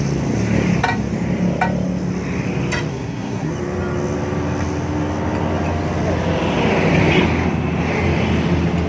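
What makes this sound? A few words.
traffic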